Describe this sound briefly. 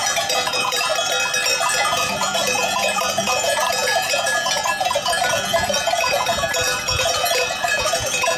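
Many cowbells on grazing cattle clanking continuously and irregularly, a dense overlapping jangle of metallic tones.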